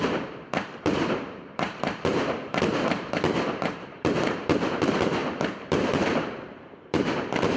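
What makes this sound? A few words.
fireworks cake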